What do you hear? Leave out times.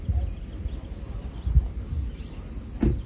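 Outdoor ambience of wind rumbling on the microphone.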